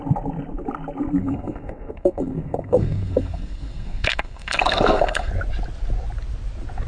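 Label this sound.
water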